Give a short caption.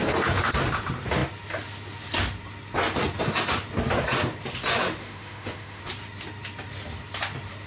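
Kitchen prep sounds.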